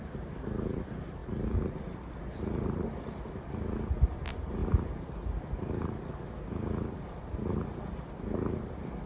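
Domestic cat purring close up while being stroked, the purr pulsing a little faster than once a second with each breath. A single brief click about four and a half seconds in.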